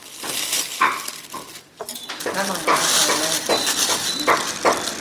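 Chopsticks clicking against a bowl as noodles are stirred. After a short break comes the crinkle of a plastic bag being emptied, with wavering animal-like calls and a run of sharp clicks about twice a second.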